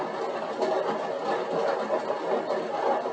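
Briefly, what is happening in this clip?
Upright cycle ergometer running steadily as the rider pedals against a 150-watt load, a continuous mechanical whirr with no pauses.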